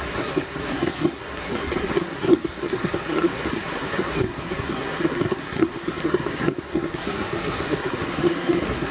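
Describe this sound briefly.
Small waste-oil stove made from a fire-extinguisher shell, burning with air forced in through a blower pipe: a steady roar with a humming tone.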